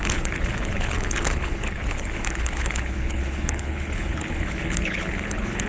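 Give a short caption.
Car cabin noise picked up by a dashcam: engine and tyres running slowly through shallow muddy floodwater, a steady low rumble.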